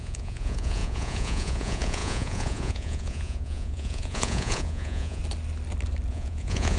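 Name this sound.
rustling noise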